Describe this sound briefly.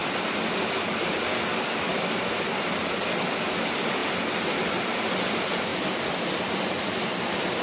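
Rain falling steadily on leaves and ground, a dense, even hiss with no let-up.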